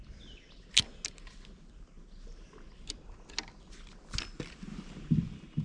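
Scattered sharp clicks and knocks from a spinning rod and reel being handled and cast from a kayak, the loudest about a second in.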